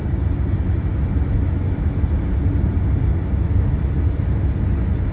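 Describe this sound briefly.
Steady low road and engine rumble with tyre noise, heard from inside a car driving along a highway.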